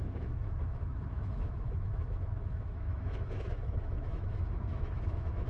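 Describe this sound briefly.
Steady wind rumble on the microphone of a bicycle-mounted action camera during the ride, with tyre and path noise and scattered small clicks and knocks from bumps.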